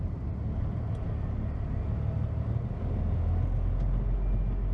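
Semi truck's diesel engine running at low speed, heard from inside the cab as a steady low hum.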